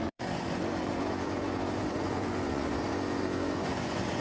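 Enduro motorcycle engine running at a steady pace on a gravel dirt road, under a constant hiss of wind and road noise. The sound cuts out for an instant about a third of a second in.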